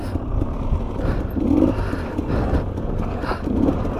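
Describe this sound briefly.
Two-stroke KTM 250 EXC enduro motorcycle ridden along a rough dirt trail: a steady engine and rough-ground rumble heard from the rider's helmet.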